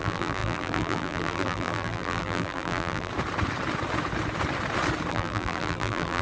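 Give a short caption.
Steady rushing noise of a vehicle on the move, with no clear engine note standing out.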